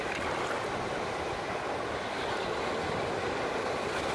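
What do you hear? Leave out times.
Ocean surf breaking and washing up a sandy shore.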